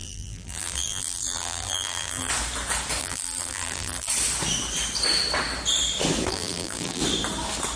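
Table tennis rallies: balls clicking sharply and irregularly off paddles and the table, several tables' rallies overlapping, many hits with a short ringing ping.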